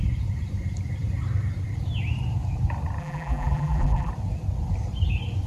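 Wild birds calling outdoors: short, high, falling calls a few seconds apart, and a longer, lower call about two and a half seconds in, over a steady low rumble.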